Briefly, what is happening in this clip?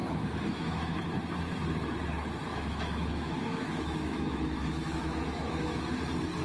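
Diesel engines of several hydraulic excavators, the nearest a Kobelco, running with a steady, even drone, with a few sharp knocks scattered through it.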